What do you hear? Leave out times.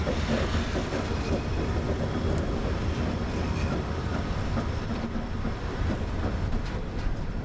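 Intermodal freight train passing close by.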